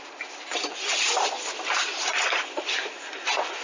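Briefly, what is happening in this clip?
Paper rustling and crackling in an irregular run as a large fold-out model-kit instruction sheet is unfolded and refolded by hand.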